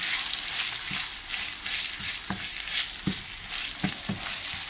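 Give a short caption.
Arborio rice and chopped onion sizzling in olive oil in a frying pan, stirred steadily with a wooden spoon that scrapes and shifts the grains. The rice is being toasted in the oil until glossy.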